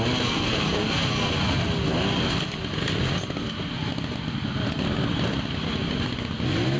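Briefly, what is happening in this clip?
Trials motorcycle engines revving up and down in repeated rises and falls of pitch as riders climb rock steps, with occasional sharp knocks.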